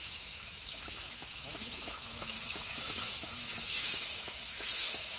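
Water poured into a hot iron kadai of frying ground masala, hissing and sizzling as it boils up in steam; the hiss swells about three seconds in.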